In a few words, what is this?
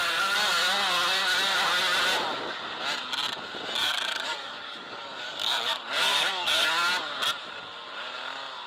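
motorcycle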